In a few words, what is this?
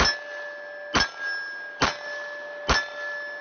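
pistol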